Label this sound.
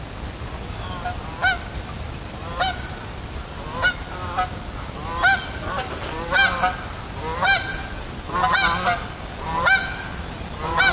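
goose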